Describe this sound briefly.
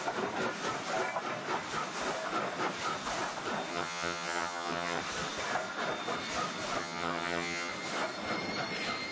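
Atlanta & West Point 4-6-2 Pacific steam locomotive No. 290 working past at close range: rapid rhythmic exhaust beats over steam hiss and wheel noise.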